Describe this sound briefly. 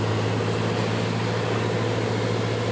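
Cessna 172's piston engine and propeller running at a steady drone, heard inside the cockpit.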